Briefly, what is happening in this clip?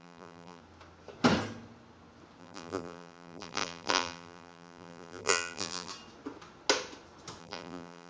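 Kitchenware being handled on a counter: irregular clinks and knocks of dishes, utensils and pots, a few of them ringing briefly like metal or glass.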